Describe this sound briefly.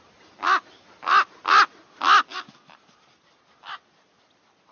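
Indian peafowl (peacock) calling.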